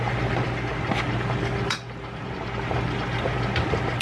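Chicken hearts and gizzards frying in oil with onion and garlic in a steel pot, a steady sizzle, with a few sharp clinks of metal tongs or a fork about a second in, near two seconds and near the end. A steady low hum runs underneath.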